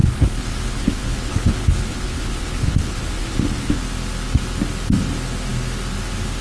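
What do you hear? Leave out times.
Steady hiss and low hum.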